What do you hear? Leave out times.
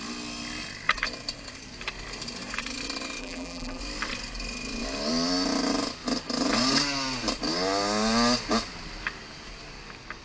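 Dirt bike engine heard from the rider's helmet camera.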